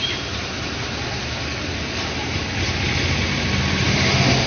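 Steady low rumble of vehicle engines, with a low hum that grows slightly louder in the second half.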